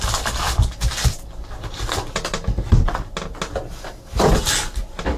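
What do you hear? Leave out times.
A cardboard hobby box of trading cards being handled and opened and its foil packs pulled out and stacked on a table: scattered taps, knocks and rustling.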